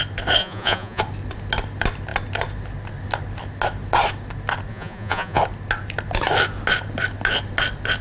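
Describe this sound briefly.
Spoon stirring and scraping inside a small nonstick saucepan, mixing butter and spices into mashed garlic.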